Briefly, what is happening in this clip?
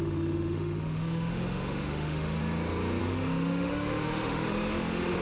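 LS-swapped car's V8 engine pulling through the gears of a manual gearbox, heard from inside the cabin. The engine pitch climbs under acceleration and drops back at each upshift, several times, with a stretch of steady cruising in between.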